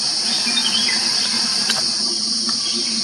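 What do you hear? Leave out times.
Steady, high-pitched drone of an insect chorus.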